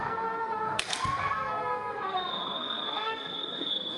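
Kendo competitors' kiai shouts, long and falling in pitch, with a sharp crack of a bamboo shinai strike about a second in. From a little past halfway a steady high-pitched tone sounds through to the end.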